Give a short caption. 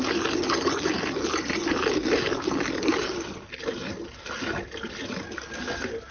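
Hand-milking a cow into an enamel bucket.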